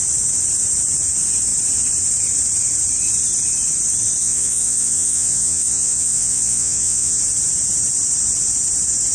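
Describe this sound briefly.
Steady, high-pitched insect chorus, an unbroken buzzing drone with no change in level.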